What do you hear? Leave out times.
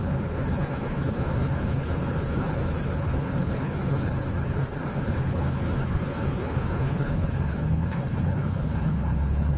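Mercedes-Benz O405G articulated bus's diesel engine and drivetrain running steadily, heard from inside the moving bus.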